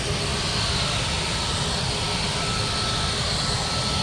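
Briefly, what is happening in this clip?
Boeing 737 MAX's CFM LEAP-1B turbofan engines running at taxi power as the jet taxis close by.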